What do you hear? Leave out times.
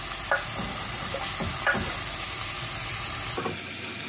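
Vegetables sizzling as they fry in a stainless steel frying pan, with a wooden spatula stirring and knocking against the pan in scattered clicks and a quick run of them.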